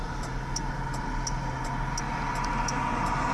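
Steady ticking of a vehicle's indicator flasher, about two to three clicks a second, over the low hum of the vehicle.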